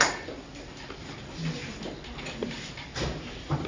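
The last claps of applause die away, then a quiet room with a couple of light knocks near the end: a hand-held steering-wheel prop and other things being handled and set down on a desk.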